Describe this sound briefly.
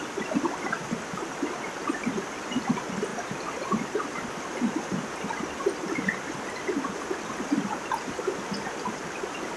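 Rocky mountain stream running over boulders and small cascades: a steady, soft rush of water with many small splashes throughout.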